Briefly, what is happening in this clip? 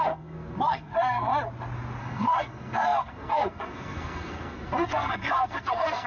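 Talking with indistinct words over the steady low hum of a motor vehicle engine running.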